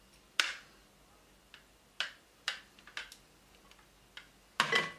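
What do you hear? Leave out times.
A plastic potato ricer being handled over a glass bowl and put down on a stone countertop, making a string of sharp, irregular knocks and clicks.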